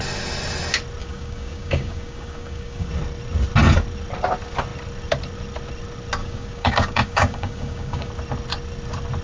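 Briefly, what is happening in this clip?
Scattered sharp clicks and snaps of hand tools on electrical wire, as wire cutters clip the wires to length.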